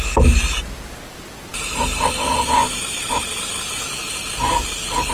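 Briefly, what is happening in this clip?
Powder coating gun spraying inside a spray booth: a steady hiss of air and powder, broken by a few loud low thumps and irregular clusters of short sputtering pulses.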